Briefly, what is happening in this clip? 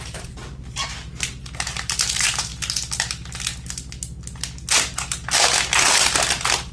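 Plastic wrappers of trading-card packs crinkling as multi-packs are handled, opened and the packs inside pulled out, in several bursts with short pauses between.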